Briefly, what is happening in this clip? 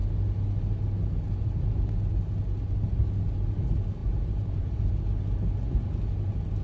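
Steady low rumble of a car's engine and tyres on a wet road, heard inside the cabin, with a faint hiss of rain and spray.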